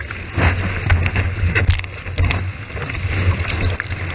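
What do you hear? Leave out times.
Rushing whitewater and spray against a surfboard-mounted GoPro's waterproof housing as the board rides, tumbles and is pushed through breaking waves, with wind buffeting the housing.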